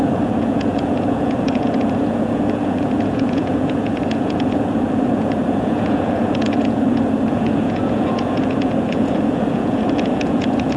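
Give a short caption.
Road and engine noise inside a moving car: a steady low rumble, with frequent short rattling clicks that the driver expects from the camera on the rough road.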